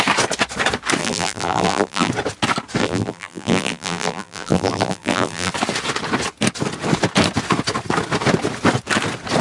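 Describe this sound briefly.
Makeup products in cardboard boxes, tubes, bottles and plastic packaging clattering and crinkling as they are tipped and handed out of a cardboard box onto a flattened cardboard sheet: a continuous, irregular run of light knocks and rustles.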